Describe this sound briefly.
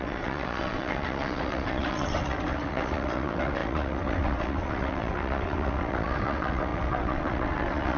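Metro station escalator running: a steady mechanical hum and rumble with light, rapid clicking.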